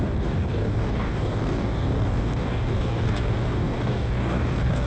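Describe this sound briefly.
Loud, steady wind rush on the microphone of a vehicle-mounted camera moving at speed through traffic, over a constant low drone.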